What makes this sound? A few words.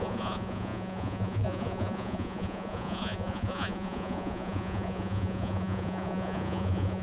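motor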